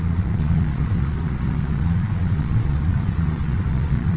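Steady low hum with an even hiss of background noise, with a faint click near the end.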